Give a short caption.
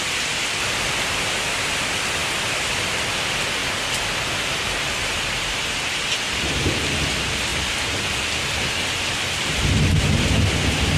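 Steady rain falling, with thunder.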